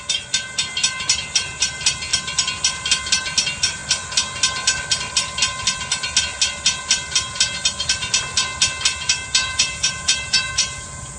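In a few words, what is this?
crossing bell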